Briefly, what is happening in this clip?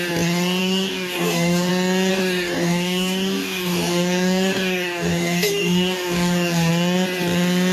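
Small two-stroke engine running near full throttle.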